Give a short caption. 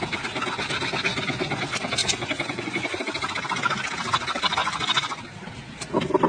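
A fork whisking a wet mixture in a wooden bowl.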